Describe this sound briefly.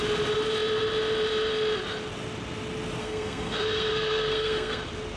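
Alarm horn sounding in long, steady buzzing blasts, three in all with short gaps between them: a defence alert going off as the rig's defences are activated.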